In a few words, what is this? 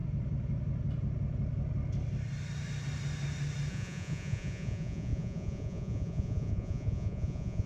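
diesel engine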